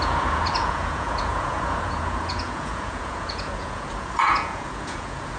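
Half-filled wine glass: the last of its rim-rubbed singing tone dies away, then, a little past halfway, one sharp clink on the glass rings briefly. Faint bird chirps throughout.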